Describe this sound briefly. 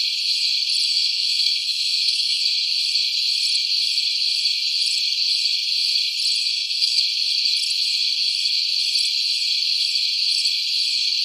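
A continuous high-pitched insect chorus with a fast, even pulsing trill, unchanging throughout.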